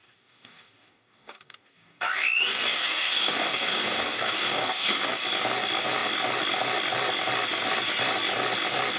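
Electric hand mixer switched on about one and a half seconds in, its whine rising quickly to a steady pitch. It then runs steadily at speed, its beaters whipping butter and strawberry purée in a stainless steel bowl.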